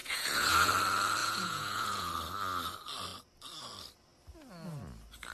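Loud, exaggerated comic snoring: one long snore of about three seconds, then several shorter snorts that slide down in pitch.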